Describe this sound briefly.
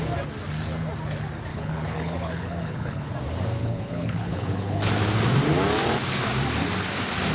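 Off-road 4WD vehicles' engines revving hard, the pitch rising and falling again and again as they climb dirt banks and plough through mud. The sound changes abruptly several times between short clips.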